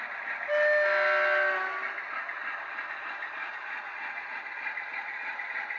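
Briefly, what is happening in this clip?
Model Class 47 diesel locomotive's DCC sound decoder (legomanbiffo sound) playing through its twin speakers: engine sound running steadily as the loco moves.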